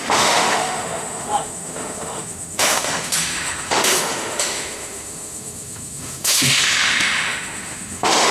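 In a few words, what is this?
gunshot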